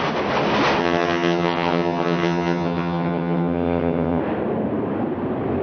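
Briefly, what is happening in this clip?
Grumman F-14 Tomcat's twin jet engines in a loud, rushing flypast.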